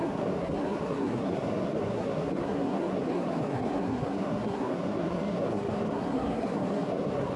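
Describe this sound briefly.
Steady rush of flowing river water close to the microphone.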